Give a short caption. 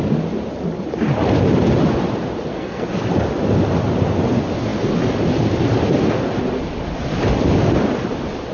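Ocean surf.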